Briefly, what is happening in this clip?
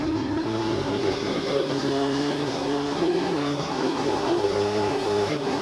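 Big-block gasoline V8 of a pulling truck running hard under load as it drags a weight-transfer sled.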